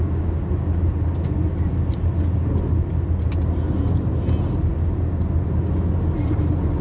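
Steady road and engine noise of a car travelling at motorway speed, heard inside the cabin: a constant low drone of tyres and engine.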